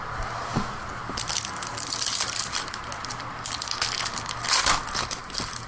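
Chrome trading cards being handled and flipped through in the hand: irregular crackly rustling and clicks of card stock sliding against card stock, with a louder rustle about five seconds in.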